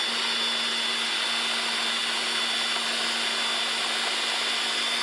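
Countertop blender motor running steadily at full speed, churning a liquid mix of crushed Oreo cookies, milk and cream: a loud, even motor whine with a constant pitch.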